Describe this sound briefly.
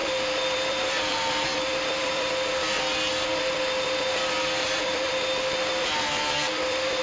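Table saw running and ripping thin strips of softwood, a steady motor hum with the cut.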